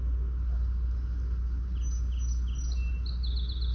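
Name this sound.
bird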